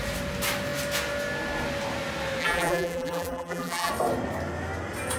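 A series of irregular metallic clanks and knocks, some ringing briefly, the loudest about two seconds in, over a steady low hum and a faint held tone.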